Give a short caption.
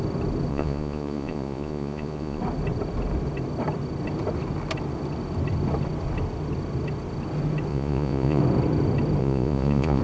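Car engine and road noise heard inside the cabin as the car pulls away from a stop.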